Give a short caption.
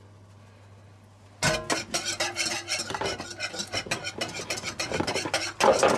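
Wire whisk beating a sauce in a metal wok.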